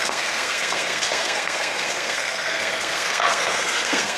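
Pieces of beef sizzling in hot oil in a frying pan as they are stirred with wooden spoons, browning for a stew, with a steady sizzle and a few light clicks and knocks, the sharpest about three and a half seconds in.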